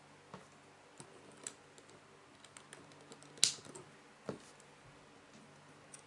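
LEGO plastic pieces clicking as the wheels are pressed onto a small train wagon: a few scattered snaps and taps, the loudest near the middle, over a faint steady hum.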